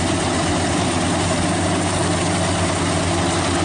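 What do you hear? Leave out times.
Yamah DC105 Plus crawler rice combine harvester running steadily as it cuts and threshes rice, a continuous engine and machinery hum.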